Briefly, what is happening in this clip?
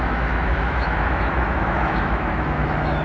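Rural outdoor morning ambience: a steady low rumble of distant traffic.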